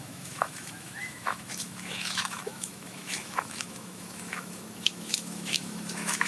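Scattered light crunches and crackles of dry leaves and grass as baby macaques scamper over leaf litter, with a brief rising chirp about a second in.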